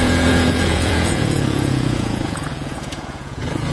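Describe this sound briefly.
Motorcycle engine running at a steady speed along a dirt track.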